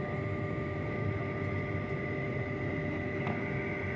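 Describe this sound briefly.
Steady hum and rushing air inside the cabin of a Bombardier CRJ-200 regional jet parked at the gate, before the engines are started. Several steady tones sit over the air hiss and a low rumble.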